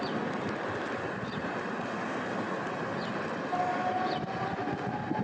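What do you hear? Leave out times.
Tatra T4D tram approaching over steady street and traffic noise.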